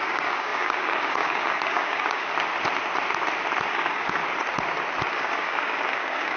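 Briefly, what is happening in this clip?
Audience applause, steady throughout.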